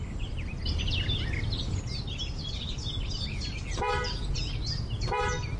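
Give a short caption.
Outdoor ambience of small birds chirping over a low steady rumble.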